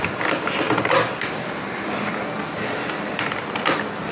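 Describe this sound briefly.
Plastic clicks and clacks of a black DIY Type-A 3x3x3 puzzle cube being taken apart, its pieces pulled out by hand and set down on a wooden table.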